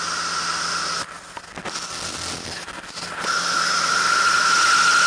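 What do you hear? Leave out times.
Marquart Charger biplane in flight, heard from the open cockpit: steady engine and propeller drone under rushing air, with a steady high whine.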